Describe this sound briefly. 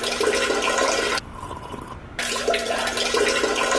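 Toilet flushing.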